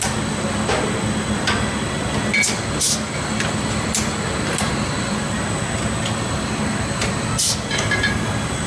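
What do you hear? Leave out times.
Automatic chuck bottle-capping machine running with gallon amber glass jugs.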